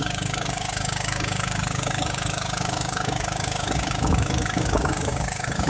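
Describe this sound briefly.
Motorboat engine running steadily, with the rush of water along the hull.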